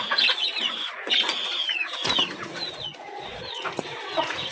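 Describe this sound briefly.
Caged birds chirping and calling: many short, falling chirps one after another, with a few sharp clicks and clinks from a padlock and keys being handled.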